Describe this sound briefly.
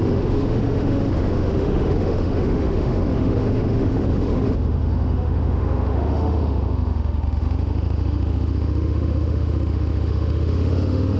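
1996 Harley-Davidson Sportster XL1200 Custom's air-cooled 1200 cc V-twin running under way, heard from a camera mounted on the bike.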